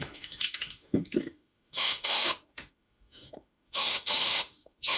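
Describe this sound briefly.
Short hissing bursts of a WD-40 aerosol can, some in quick pairs, spraying penetrating oil into a reciprocating saw's stiff blade clamp to free it. Light clicks and scrapes of the clamp being worked come between the first bursts.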